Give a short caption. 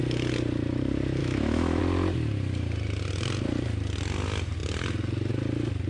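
Kymco Maxxer quad's single-cylinder engine running on a rough forest track, its pitch rising and falling with the throttle, with rattles and knocks from the machine over the bumps.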